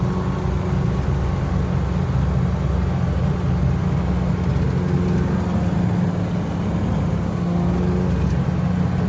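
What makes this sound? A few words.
groomer engine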